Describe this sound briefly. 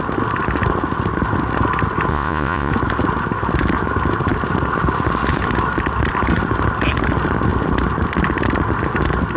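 Wind and road noise on the microphone of a camera riding on a road bike.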